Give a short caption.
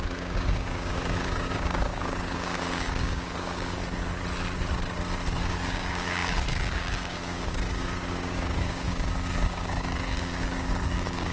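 Light aircraft's piston engine running, with propeller noise.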